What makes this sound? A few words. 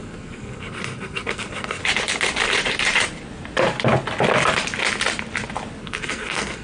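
snack wrapper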